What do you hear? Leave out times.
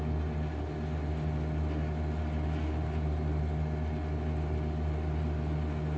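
Suzuki DT4 4 hp two-stroke outboard running steadily at full throttle, pushing a 14 ft aluminium jon boat along.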